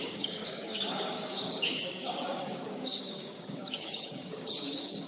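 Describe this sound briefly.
Basketball shoes squeaking on a hardwood gym floor during play: many short, high-pitched squeaks one after another, with a few sharp thumps among them.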